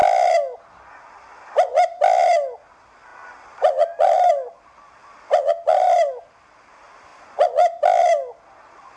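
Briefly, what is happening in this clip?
Spotted dove cooing.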